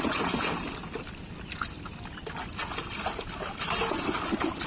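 Pond water sloshing and dripping around a seine net full of live fish, with scattered small splashes and knocks as fish are scooped up in plastic baskets and tipped into a basin.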